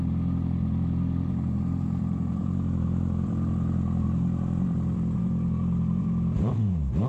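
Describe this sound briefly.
Kawasaki ZX-14 inline-four idling steadily through a short stainless-steel aftermarket shorty exhaust.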